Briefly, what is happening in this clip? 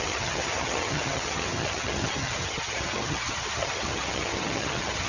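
Heavy rain pouring steadily in a dense, even hiss, with a low, uneven rumble underneath.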